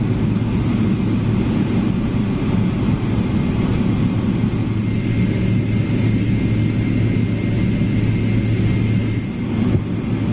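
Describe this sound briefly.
Boeing 777-300ER cabin noise while taxiing, its GE90 jet engines at idle: a steady hum and rush with a faint high whine.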